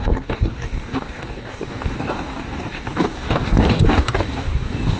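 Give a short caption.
Mountain bike riding down a bumpy dirt singletrack: constant clatter and rattling as it bounces over the ground, with tyre noise on dirt.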